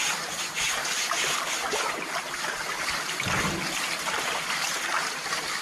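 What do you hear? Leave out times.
Water splashing and trickling around an elephant being washed down in a shallow stream, with many short scrubbing and splashing strokes.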